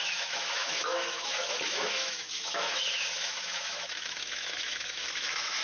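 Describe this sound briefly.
A few loud knocks and scrapes.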